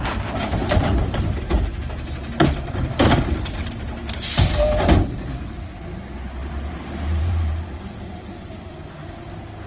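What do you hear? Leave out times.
Automated side-loader garbage truck emptying a wheeled recycling cart: the diesel engine runs steadily while the hydraulic arm lifts and tips the cart, and the cart bangs against the hopper many times as it is shaken out.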